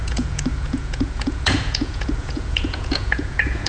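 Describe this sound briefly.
Motor oil glugging from an upturned plastic quart bottle into a funnel in the engine's oil filler, air bubbling back into the bottle as short pops.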